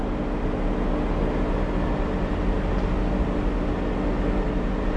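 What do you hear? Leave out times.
Jeep Wrangler driving on an off-road trail, its engine humming at a steady pitch over a low rumble of drivetrain and tyres.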